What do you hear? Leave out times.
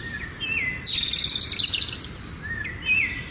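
Birds chirping and singing, with many short calls, gliding notes and rapid trills throughout, over a faint low background hum.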